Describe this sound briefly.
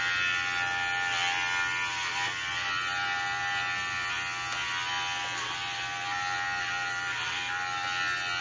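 Cordless pet hair clipper buzzing steadily as it trims a standard poodle's leg bracelet.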